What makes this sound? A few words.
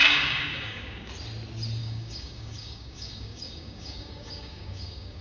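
wooden weapons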